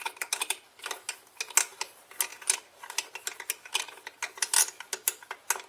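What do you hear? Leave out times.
An Allen key clicking and scraping metal on metal as it is worked in short strokes in a cap screw on a car engine's intake manifold.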